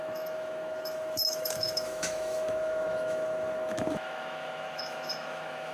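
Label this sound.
collar bell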